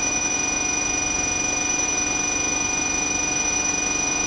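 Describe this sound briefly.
Whining tones in the RV-9A's recorded intercom audio as the engine goes to full takeoff power.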